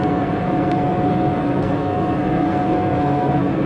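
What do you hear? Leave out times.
Steady mechanical drone with a thin, steady high whine over it.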